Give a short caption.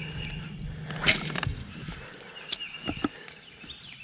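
A cast with a baitcasting rod and reel.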